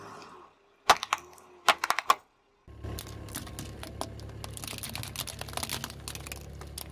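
A car tyre crushing small plastic objects on asphalt. Sharp plastic cracks come about half a second in and again around one and a half seconds in. Then a steady low rumble from the rolling car sets in, with many small crackles and snaps.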